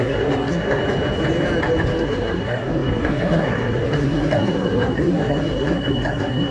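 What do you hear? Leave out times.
An R42 subway car running along elevated track: a steady, loud rumble of wheels on rail and car noise.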